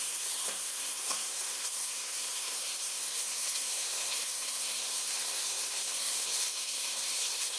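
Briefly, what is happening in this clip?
Sliced onions and celery sizzling steadily in olive oil in a stainless steel pot as they start to soften and colour. A wooden spoon stirs them.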